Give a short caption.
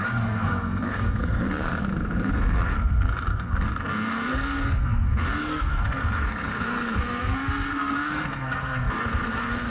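Kawasaki KDX220 two-stroke single-cylinder dirt bike idling steadily.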